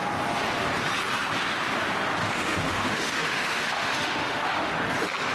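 Ice hockey play in a rink: a steady scraping hiss of skates on the ice, a few sharp clicks of sticks and puck in the second half, and faint shouts from players.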